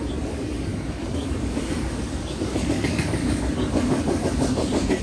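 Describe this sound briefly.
Double-stack intermodal freight train's well cars rolling past close by: a steady rumble of steel wheels on rail.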